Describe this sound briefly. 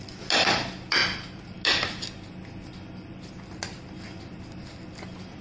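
Pizza-cutter wheel pressed and rolled through the crisp baked crust of a pizza on a plate: a handful of short crunching scrapes.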